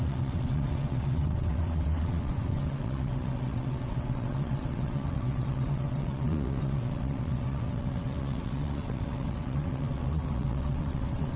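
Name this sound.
crane engine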